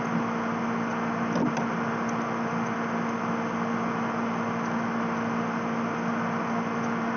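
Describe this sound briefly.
Steady low electrical hum with background hiss.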